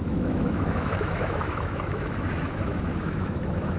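Steady low rumble of wind on the microphone and waves washing against the rocks of a seawall breakwater.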